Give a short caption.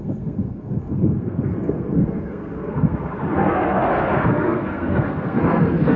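USAF Thunderbirds F-16 fighter jets flying over in a four-ship formation.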